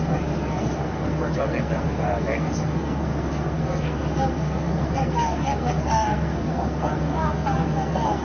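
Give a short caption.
Airliner cabin noise: a steady low drone with no change in level, under indistinct, muffled voices of nearby passengers.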